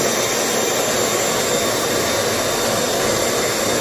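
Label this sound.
hair dryer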